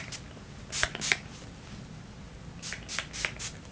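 Finger-pump spray bottle of hair prep spray misting onto damp hair in several quick spritzes, grouped at the start, about a second in, and around three seconds in.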